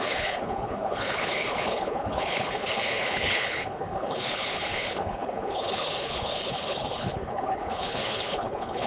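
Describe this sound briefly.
Wood lathe running with a steady hum while a hand-held tool and abrasive scrape against the spinning wooden vase.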